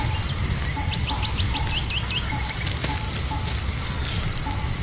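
Insects calling steadily in a high, continuous drone, with a quick run of about eight short bird chirps from about a second in to halfway through.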